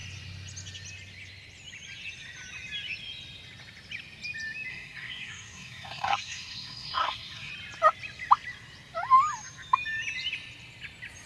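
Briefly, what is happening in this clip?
Wild turkeys calling.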